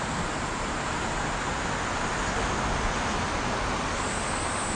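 Road traffic on a busy city street: a steady hiss of tyres and engines that swells briefly near the middle as a vehicle goes by.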